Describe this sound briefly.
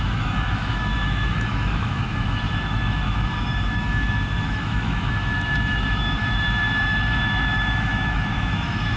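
de Havilland Venom's Ghost turbojet whining steadily at taxi power.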